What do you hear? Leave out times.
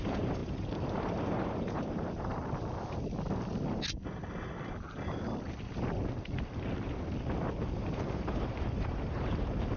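Wind rushing over a helmet-mounted camera's microphone, mixed with the rumble and rattle of a Scott Gambler downhill mountain bike's tyres and frame over rocky, leaf-covered singletrack. One sharp clack late on.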